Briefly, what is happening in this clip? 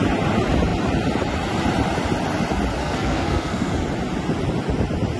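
Surf washing up a sandy beach, with wind buffeting the microphone; a steady, unbroken rush.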